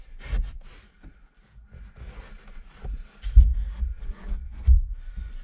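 An overhead cabin panel being pushed and shifted by hand as it is worked into its opening: irregular knocks, scraping and rubbing, with two heavier thumps, one a little past halfway and one near the end.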